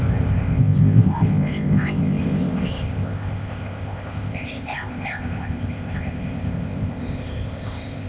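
Nearby vehicle engines running in stopped traffic, a steady low hum that swells for a couple of seconds about a second in, as a vehicle pulls forward. Faint voices are heard behind it.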